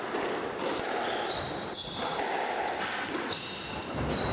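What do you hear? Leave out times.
Squash rally: the ball smacks off rackets and the walls in a string of sharp knocks, and shoes squeak on the wooden court floor.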